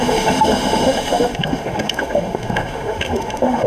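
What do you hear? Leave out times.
Underwater sound of scuba diving.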